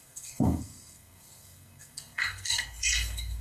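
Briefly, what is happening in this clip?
Steel electrical box and MC cable connector clinking and rattling as they are handled and the connector is pushed into the box's knockout.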